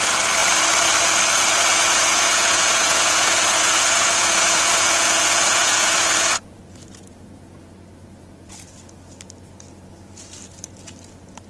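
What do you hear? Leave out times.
Ryobi 10-inch battery chainsaw running flat out at a steady pitch while cutting through the base of a tree trunk.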